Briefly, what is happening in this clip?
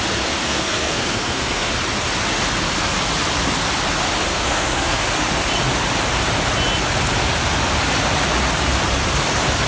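Muddy floodwater from a heavy downpour rushing past in a torrent, carrying debris: a steady, unbroken noise of running water.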